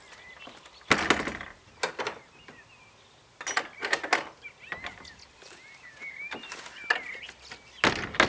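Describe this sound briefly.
Wooden shed doors being swung shut and fastened.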